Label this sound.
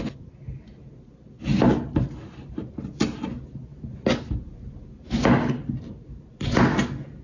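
knife chopping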